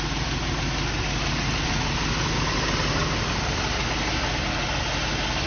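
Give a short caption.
1987 Chevy Suburban's 454 V8 idling steadily, heard from over the open engine bay; it seems to be in good running condition.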